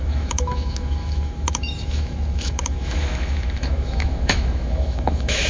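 A handful of sharp plastic clicks, a second or so apart, as the radiator's plastic air deflector and its push pins are pressed into place, over a steady low hum.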